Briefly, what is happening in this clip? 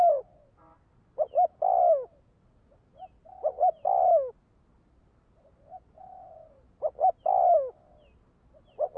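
Spotted dove cooing.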